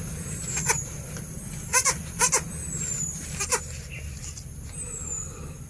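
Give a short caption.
Kid goat bleating in short, high-pitched cries: a few single cries.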